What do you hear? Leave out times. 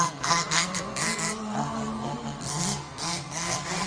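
Several radio-controlled 2WD buggies racing together, their motors whining and gliding up and down in pitch as they accelerate and brake, over tyres crunching and scrabbling on loose dirt.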